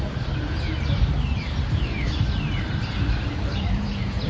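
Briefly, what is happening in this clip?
Songbirds chirping and singing in quick, repeated downward-sweeping notes, over a steady low rumble.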